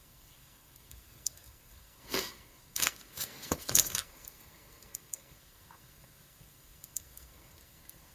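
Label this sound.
fly-tying tools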